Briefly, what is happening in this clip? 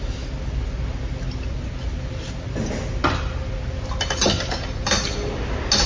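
Metal chopsticks and a spoon clinking against ceramic bowls and a stone pot.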